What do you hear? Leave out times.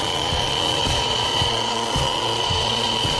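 Small 12-volt BMW portable tyre compressor running steadily, inflating a plugged car tyre through a hose on the valve, with a steady high whine over its hum.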